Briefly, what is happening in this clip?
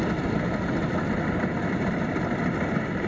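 Kubota DC-105X combine harvester's diesel engine running steadily as the machine harvests rice.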